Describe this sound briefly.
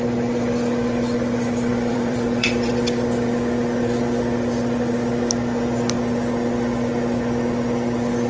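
A steady electric motor hum with a few fixed pitches, like a kitchen appliance running.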